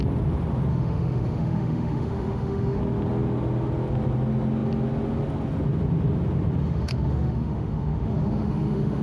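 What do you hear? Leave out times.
Porsche 991.1 Carrera's flat-six engine heard from inside the cabin, its pitch rising and falling again and again through gear changes and corners, over steady tyre and road noise. A few sharp ticks stand out here and there.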